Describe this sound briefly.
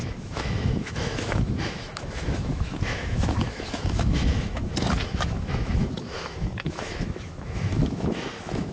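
Footsteps of hikers in crampons on rock, wet moss and snow: irregular heavy steps with sharp clicks and scrapes from the spikes.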